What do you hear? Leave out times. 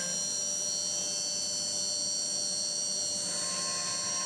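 Homemade CNC router running: a high-speed spindle's steady high whine mixed with stepper-motor tones that shift as the axes move, starting abruptly.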